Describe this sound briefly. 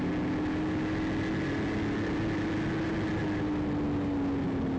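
Snowmobile engine running loud and close while riding. Its pitch slowly rises and falls several times as the speed changes along the trail, over a constant rushing noise.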